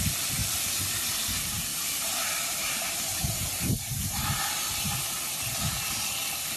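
Garden hose spray nozzle spraying water in a steady hiss, splattering onto a small plastic toy and wet hands over a plastic basket, with a brief break in the spray about halfway through.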